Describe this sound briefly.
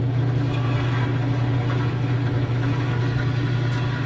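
Antique General Electric belt-drive refrigerator's electric motor and belt-driven compressor running with a steady hum.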